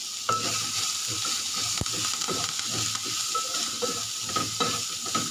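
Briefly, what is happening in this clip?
Sliced onions, green chillies and curry leaves sizzling in hot oil in a metal pot, stirred with a wooden spatula that scrapes and taps against the pot.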